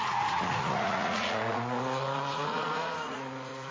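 Drift car's tyres squealing as it slides sideways in smoke, with the engine revving hard and its note rising and falling with the throttle. The squeal is loudest at the start, and the sound eases off near the end as the cars move away.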